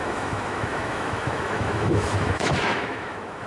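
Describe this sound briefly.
4-inch cylinder salute shell set off on the ground.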